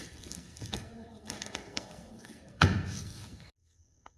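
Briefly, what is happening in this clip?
Paper pages of an instruction manual being turned and handled, rustling.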